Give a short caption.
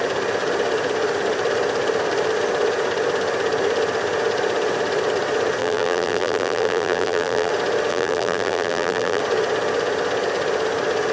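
A cine film projector running: a steady mechanical whirr and clatter at an even level, unchanged by the picture cuts.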